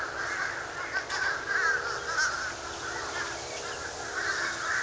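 A flock of crows cawing overhead, many calls overlapping without a break.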